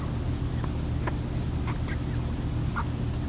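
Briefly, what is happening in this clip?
Domestic hens clucking in short, scattered calls over a steady low hum.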